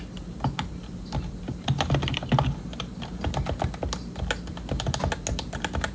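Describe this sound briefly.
Typing on a Happy Hacking Keyboard Professional 2 whose Topre electrostatic capacitive switches are lubricated with Krytox 105 oil: a steady, fairly soft run of quick keystrokes.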